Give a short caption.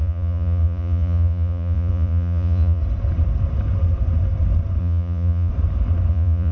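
Cessna 172's piston engine and propeller running steadily, heard from inside the cockpit as a loud, even drone.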